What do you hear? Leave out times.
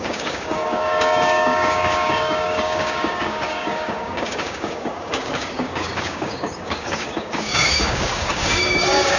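Train sounds.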